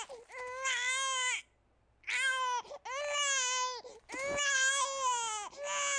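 A baby crying: a run of about six loud wails, each about a second long, with short breaths between.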